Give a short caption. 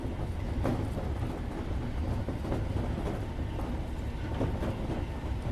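Electric commuter train running at speed, heard from inside the driver's cab: a steady rumble of wheels on rail, with occasional faint clicks.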